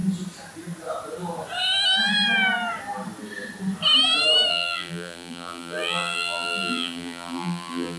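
A cat meowing three times, each meow long and drawn out, about a second, rising then falling slightly in pitch.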